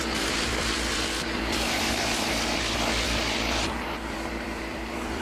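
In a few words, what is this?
orbital sander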